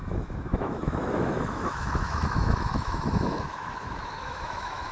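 MJX Hyper Go RC car running over grass: a steady whirr from its electric motor and drivetrain, with wind buffeting the microphone.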